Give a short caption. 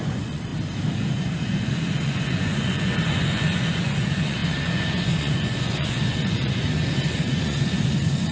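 Lockheed SR-71 Blackbird's Pratt & Whitney J58 jet engines running at low taxi power: a steady low rumble.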